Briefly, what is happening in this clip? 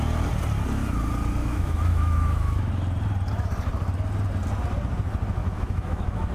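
Bajaj Pulsar N160 motorcycle's single-cylinder engine running at low revs while the bike rolls slowly, heard from the rider's seat.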